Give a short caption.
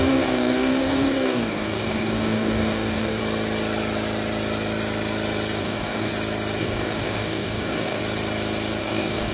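Diesel pickup truck engine revving hard during a burnout.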